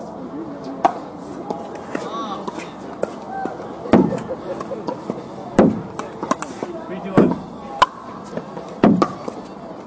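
Pickleball rally: a hard plastic ball popping off paddles in sharp, single hits. There is one hit about a second in, then a steady exchange of about one every second and a half from about four seconds in, with distant voices under it.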